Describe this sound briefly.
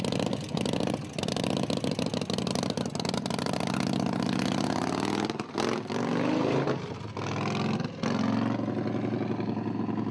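Harley-Davidson V-twin motorcycle engines running and revving.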